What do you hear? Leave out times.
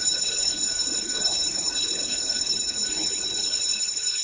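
A loud electric bell ringing steadily.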